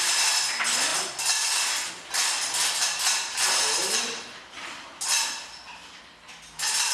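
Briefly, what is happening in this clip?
Manual hoist ratcheting rapidly and steadily as the aluminium main spar is lifted.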